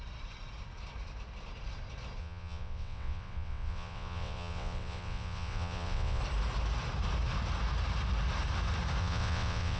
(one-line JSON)
{"title": "Ostrava-Mariánské Hory a Hulváky, Česká republika - Oni si hrajou", "date": "2013-11-08 00:17:00", "description": "On the cargo station with a friend, but alone in a mysterious place.", "latitude": "49.84", "longitude": "18.24", "altitude": "209", "timezone": "Europe/Prague"}